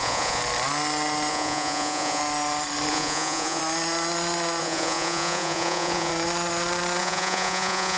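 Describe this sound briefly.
Small racing motorcycle engine heard from on board, running hard at high revs with its pitch rising and sagging as the throttle is worked.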